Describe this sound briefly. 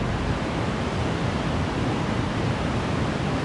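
Steady outdoor rushing noise, wind on the microphone or distant surf.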